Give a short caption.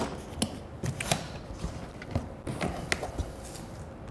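Cardboard box being opened by hand: flaps scraping and rustling.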